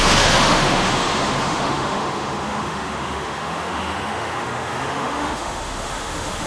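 Street traffic noise. It comes in suddenly and loud at first, then fades over about two seconds into a steady background of traffic.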